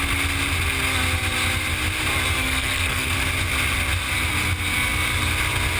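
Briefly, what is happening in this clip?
Motorcycle engine heard from on board while riding, under heavy wind buffeting on the microphone. The engine note rises and falls with the throttle.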